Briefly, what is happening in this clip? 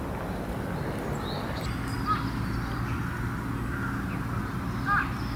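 Outdoor ambience of birds.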